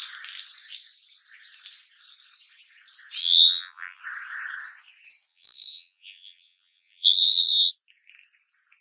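Oriental greenfinch singing: a string of short, high twittering notes ('kiriri'), then a loud, drawn-out buzzy 'beeen' about seven seconds in.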